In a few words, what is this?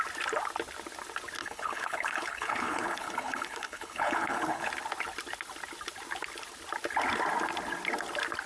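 water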